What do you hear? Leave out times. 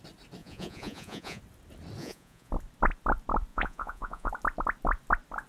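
Playing card worked by fingers right against the microphones.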